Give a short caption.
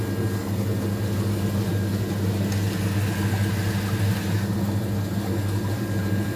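Steady low machine hum, unchanging throughout.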